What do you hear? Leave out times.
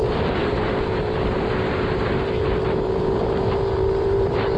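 Small dirt-bike engine, its exhaust packed with steel wool as a makeshift muffler, accelerating while riding.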